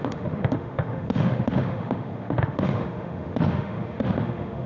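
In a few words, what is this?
fireworks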